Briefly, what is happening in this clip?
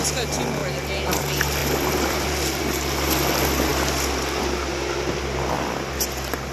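Steady wash of a calm river and breeze on the microphone around a drifting raft.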